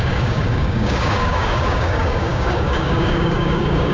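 Motorcycle engine running at a steady pace while riding, with a dense low rumble of wind and road, picked up by a helmet-mounted action camera's microphone.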